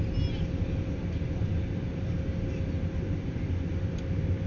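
Airbus A320 cabin noise in flight: the steady low rumble of the jet engines and airflow heard from a window seat, with a thin steady hum over it.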